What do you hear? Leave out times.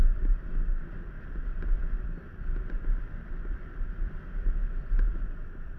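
Mountain bike ridden fast down a dirt singletrack: wind buffets the camera microphone while the tyres rumble and the bike rattles over the trail.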